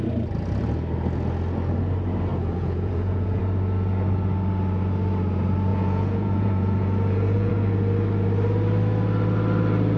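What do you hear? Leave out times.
Site dumper's diesel engine running as it is driven, steady for long stretches with its pitch shifting as the throttle changes.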